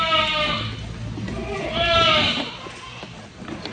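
Goats bleating: two long, wavering bleats, one right at the start and another about two seconds in.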